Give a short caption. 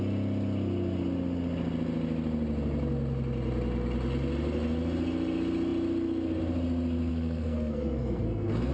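Detroit Diesel 6-71 two-stroke diesel of a 1955 GM TDH-4512 bus, running with only a short 4-inch elbow on the exhaust manifold and no exhaust system, revving up and falling back again and again as the bus drives around.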